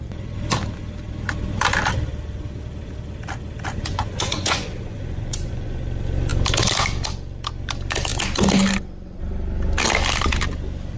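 Car tyre rolling over and crushing objects on concrete: scattered sharp cracks and crackles of plastic giving way, over a steady low hum from the car. Near the end a louder, denser crunching starts.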